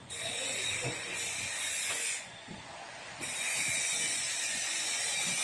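A plastic baler's hydraulic power unit running with a steady high hiss and a thin whine. It drops out for about a second midway, then comes back louder, with a few light metallic clicks over it.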